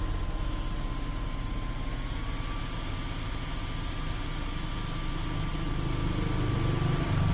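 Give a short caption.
Small electric cooling fan running over a phone circuit board to cool a freshly soldered PA chip.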